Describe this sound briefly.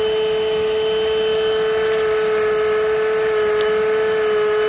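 Bucket-style bee vacuum running steadily with a constant whine, drawing yellow jackets out of a crack in a barn wall through a long hose.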